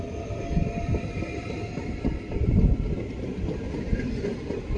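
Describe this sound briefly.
NS VIRMm double-deck electric train sounding its horn as a greeting.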